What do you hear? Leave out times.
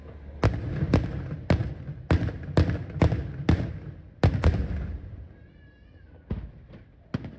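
Daylight fireworks.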